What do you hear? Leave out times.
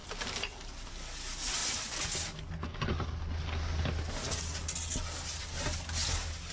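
Plastic bags, bubble wrap and paper packaging rustling and crinkling as a gloved hand digs through a dumpster, with scattered clicks and light knocks from objects being shifted. A steady low hum sits underneath for long stretches.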